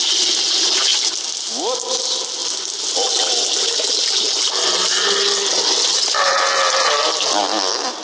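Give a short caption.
A long, loud stream of urine splashing into a toilet, carried over a public-address system from a forgotten lapel microphone. A man's pitched vocal sounds of relief come and go over the steady splashing.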